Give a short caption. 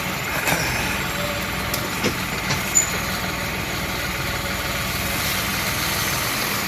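New Holland T3.75 tractor's 75 hp common-rail diesel engine running steadily, heard from the driver's seat as it comes down a steep, muddy track with a loaded trailer, without strain.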